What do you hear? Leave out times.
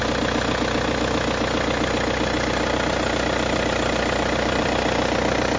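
An engine idling steadily with an even, low pulse.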